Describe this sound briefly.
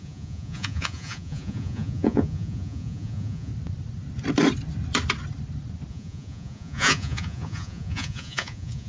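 Plastic CD jewel case being handled and opened: scattered sharp clicks and snaps of the case and disc tray.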